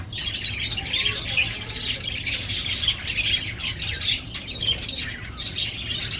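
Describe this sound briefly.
Many small birds chirping and twittering in a dense, continuous chorus, over a low steady rumble.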